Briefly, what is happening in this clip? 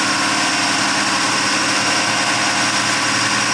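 Twin-turbo 2003 Mustang Cobra's 4.6-litre V8 idling steadily on a chassis dyno, with no revving.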